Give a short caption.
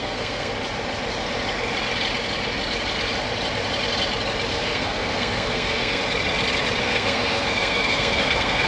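A British Rail Class 47 diesel locomotive hauling a long train of open box wagons through a curved station: a low engine drone and wagon rumble, with high wheel squeal on the curve, growing louder as the train passes.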